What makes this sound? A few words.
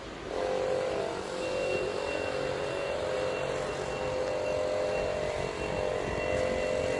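car engine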